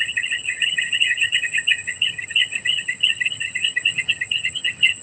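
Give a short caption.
Insects calling.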